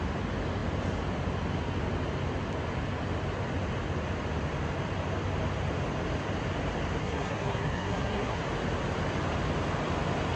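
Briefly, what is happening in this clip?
Diesel railcar train's underfloor diesel engines running with a steady low drone as the train moves slowly along the platform, getting slightly louder as the cab end approaches.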